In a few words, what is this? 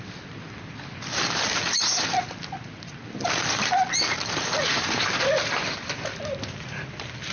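leaf rustling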